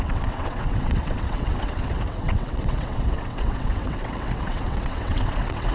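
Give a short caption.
Mountain bike riding over a gravel dirt track: steady rumble of knobby tyres on the gravel and rattling of the bike, with wind buffeting the microphone and scattered small clicks from stones.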